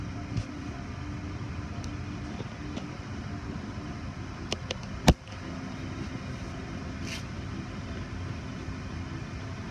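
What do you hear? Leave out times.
Car idling in a slow queue, heard from inside the cabin as a steady low hum.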